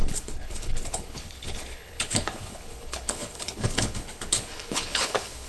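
Fingers tapping on thin wood wall paneling in a run of irregular light taps, hunting for a stud by sound. The taps are louder and closer together in the first couple of seconds.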